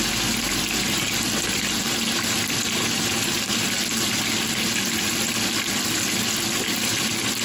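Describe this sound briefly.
Pot of chicken pieces boiling in water on an electric hob: a steady bubbling hiss over a steady low hum, with a few light clicks.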